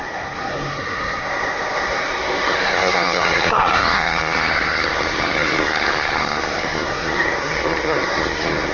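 Radio-controlled scale Gypsy Moth model's motor droning high overhead: a steady hum whose pitch wavers slightly up and down.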